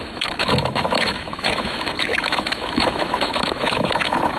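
Close handling noise: irregular clicks, knocks and rustling, a few sharp ticks a second.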